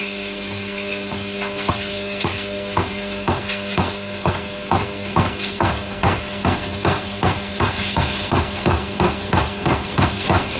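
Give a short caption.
Samsung front-loading washing machine with an overloaded drum turning, over a steady motor hum, with a regular knock on each turn.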